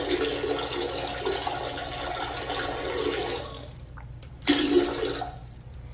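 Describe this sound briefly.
Toilet flushing.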